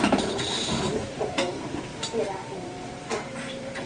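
Sharp clicks and taps from handling a Samsung Galaxy S4 smartphone in the hands: a quick cluster of clicks just after the start, then single clicks spaced out through the rest.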